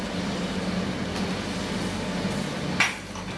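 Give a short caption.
A steel spoon clinking against a ceramic bowl and a glass tumbler as a thick milk drink is spooned into the glass.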